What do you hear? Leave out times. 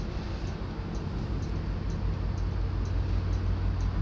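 Yamaha Super Ténéré 1200's parallel-twin engine idling steadily.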